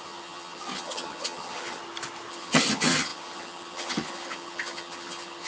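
Hands handling a plastic-bodied electric screwdriver and taking off its carbon-brush cover: scattered small clicks and taps, with one short, loud scraping rustle about two and a half seconds in. A faint steady hum runs underneath.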